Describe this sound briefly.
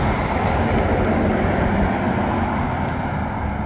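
A car passes on the road.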